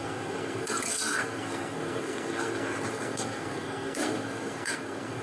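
A spoon stirring and scraping besan kadhi in an iron kadhai: a scraping rush about a second in, then a few sharp clinks of the spoon against the pan near the end, over a steady low hum.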